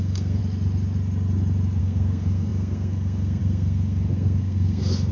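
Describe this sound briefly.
A car engine idling: a steady low rumble.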